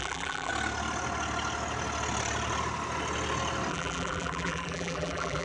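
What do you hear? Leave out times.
Diesel engines of a JCB 3DX backhoe loader and a Swaraj 742 tractor running while earth is loaded into the tractor's steel trolley.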